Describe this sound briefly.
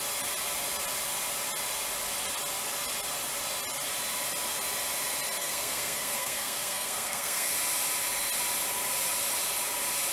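HVLP spray tan machine running as its gun sprays tanning solution onto an arm to contour it: a steady rushing hiss of blown air with a faint high whine.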